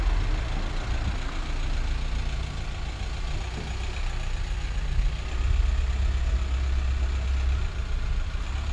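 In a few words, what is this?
car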